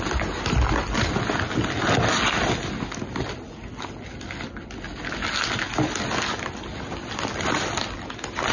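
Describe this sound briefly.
Gift wrapping crinkling and rustling in irregular bursts as it is pulled and handled.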